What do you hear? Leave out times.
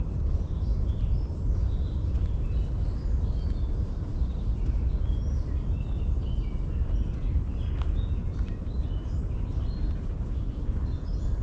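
Small songbirds chirping and calling on and off in forest, over a steady low rumble.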